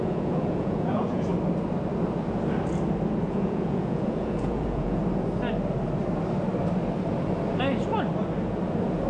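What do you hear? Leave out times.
People talking in the background over a steady low hum, with scattered small knocks and clicks as wet sea cucumbers are handled into a plastic crate.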